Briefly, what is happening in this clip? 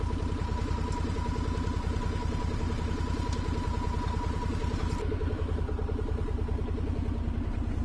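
Side-by-side utility vehicle's engine idling steadily.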